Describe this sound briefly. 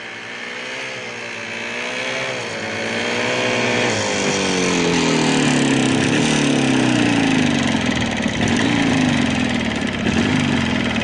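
Small engines of homemade snowmobiles running. The first grows steadily louder as it comes closer, its pitch wavering up and down with the throttle.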